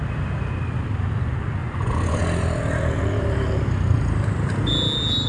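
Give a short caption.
Motorcycles and scooters running past as they ride over the level crossing.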